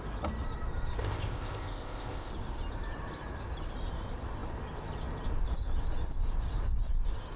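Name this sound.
ambient noise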